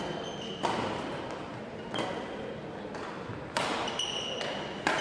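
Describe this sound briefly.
Badminton rally.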